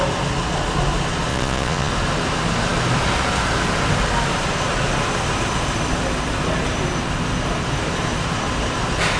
Taishan District, New Taipei City - Environmental sounds on the street
Environmental sounds on the street, Traffic Sound, Zoom H6
New Taipei City, Taiwan, 31 December 2013